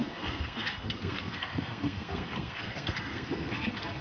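Wind buffeting the microphone, an uneven low rumble, with faint voices in the background.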